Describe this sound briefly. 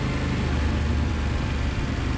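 2021 Yamaha Ténéré 700's parallel-twin engine running steadily at a cruise on a dirt road, with wind noise over the microphone.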